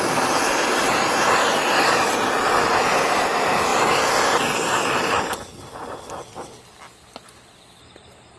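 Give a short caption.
A Searzall attachment on a butane torch burning steadily.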